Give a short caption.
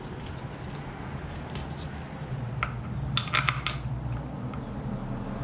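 Steel bolts clinking against each other and against the transmission's bellhousing as they are picked up and pushed through the bolt holes by hand. There are a few sharp metallic clinks at irregular moments, over a steady low hum.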